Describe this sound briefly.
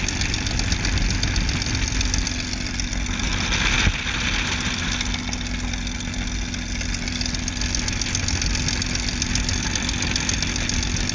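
The P-51D Mustang's Packard Merlin V-12 engine runs at a steady low taxiing power, with the propeller turning.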